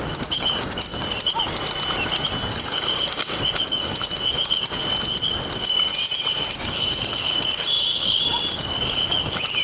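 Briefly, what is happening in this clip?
Loud mixed noise of a horse-cart race: a pack of motorcycles running right behind a trotting horse, with voices and the horse's hoofbeats in the mix, and a steady high-pitched whine running through most of it.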